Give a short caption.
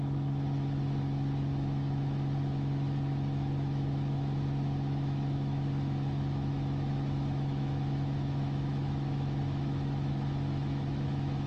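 Aerobatic plane's piston engine and propeller heard from inside the cockpit: a loud, steady drone at unchanging power, with air noise over the canopy.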